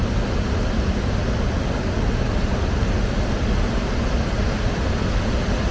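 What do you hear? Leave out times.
Water rushing down an open dam spillway gate as the dam releases floodwater, a steady, deep, even rush of noise that never changes.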